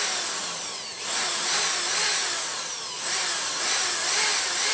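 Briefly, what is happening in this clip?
Handheld electric drill boring holes for saddle-box mounting brackets at a motorcycle's rear, its motor speeding up and slowing down with the trigger.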